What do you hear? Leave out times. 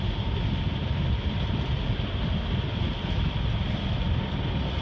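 Steady, loud rumbling rush of a boat underway in choppy water: wind buffeting the microphone over water splashing along the hull.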